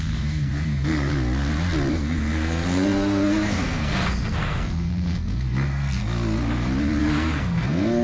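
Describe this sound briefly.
Dirt bike engine revving and being ridden.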